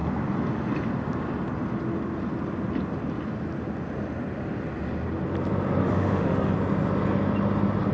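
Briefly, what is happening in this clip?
Peterbilt diesel semi-truck pulling a loaded trailer.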